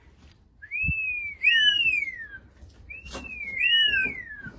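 A parrot whistling a rising-then-falling "whee" note again and again, about five times, some calls overlapping one another.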